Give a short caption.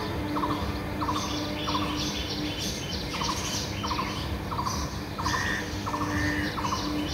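Birds chirping in the background.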